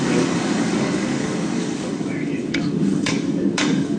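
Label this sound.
hammer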